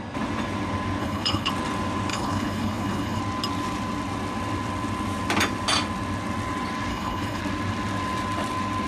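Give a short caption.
Steady kitchen hum with a thin high whine while an earthenware pot of steamed egg cooks on a gas stove.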